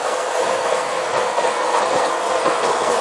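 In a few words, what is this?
bus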